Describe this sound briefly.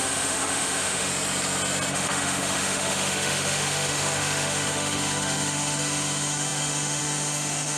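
Small truck engine idling steadily.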